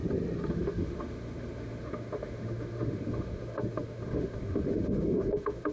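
Wind buffeting the microphone: a rough low rumble that starts suddenly and swells near the end. Over it come light, irregular taps and clicks of a great tit pecking seeds on a wooden feeder tray.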